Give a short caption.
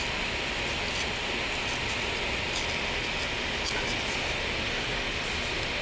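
Small pieces of old book paper handled and torn by fingers: faint, scattered soft crackles and ticks over a steady low hiss.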